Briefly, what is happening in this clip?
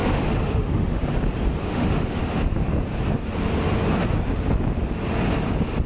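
Rough storm seas surging and breaking against an offshore oil platform, with strong wind buffeting the microphone: a loud, continuous rushing roar that swells and eases.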